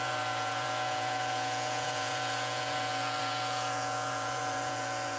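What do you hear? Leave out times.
Small engine-driven water pump running steadily, a constant drone with a strong low hum, pushing water down the well pipe being sunk.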